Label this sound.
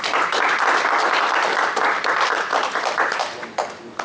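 applause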